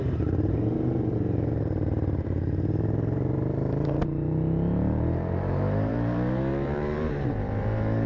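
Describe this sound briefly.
Honda VTR sport bike's V-twin engine pulling away from a stop.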